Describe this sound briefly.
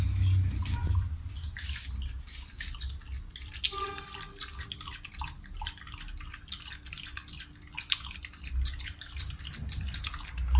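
Australian Kelpie lapping milk from a bowl: a steady run of quick, wet tongue clicks and slurps. A few stretches of low rumble come and go among them.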